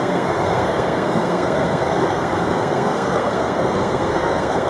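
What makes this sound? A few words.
freight train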